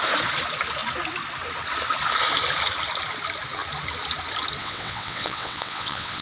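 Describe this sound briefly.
Water spilling steadily over the rim of a round overflow pool and splashing into the pool below.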